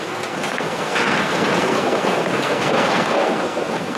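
Rustling and shuffling of a congregation settling into wooden pews, an even noisy haze with many small scattered knocks.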